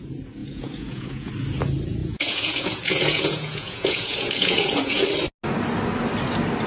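Kitchen faucet running into a stainless steel sink, an even splashing hiss that starts suddenly about two seconds in and cuts off abruptly about three seconds later. After it comes a quieter steady trickle from a pet water fountain.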